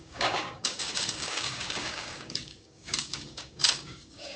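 Wooden spatula scraping and crunching under a slice of crisp-baked flatbread pizza on parchment paper, with crackling through the first half and a few sharp clicks near the end.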